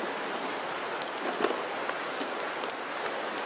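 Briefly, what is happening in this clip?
Fire of dry twigs and kindling catching and burning: a steady hiss with many irregular sharp crackles and an occasional louder pop.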